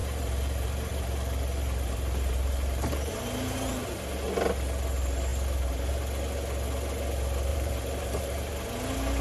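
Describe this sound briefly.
Mercedes-Benz W202 C180's four-cylinder petrol engine idling steadily, with about five short metallic rattles spread through it. The rattles come from a loose heat shield on the catalytic converter, which rattles when the car is in gear.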